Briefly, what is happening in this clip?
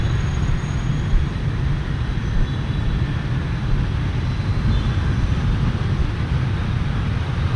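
Steady city street traffic, mostly motor scooters and cars passing close by.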